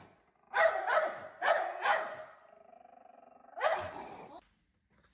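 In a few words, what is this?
dog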